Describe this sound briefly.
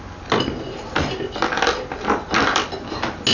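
A metal fork clinking and scraping on a plate in short, scattered taps.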